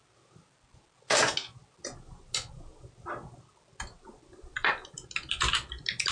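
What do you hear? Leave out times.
Typing on a computer keyboard: a few scattered key clicks.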